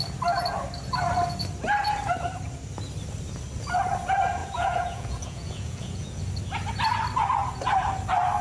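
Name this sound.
dog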